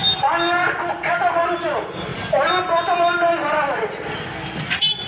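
A man's voice shouting political slogans in two long, drawn-out phrases, amplified and sounding thin through a loudspeaker. A short vehicle horn toot comes near the end.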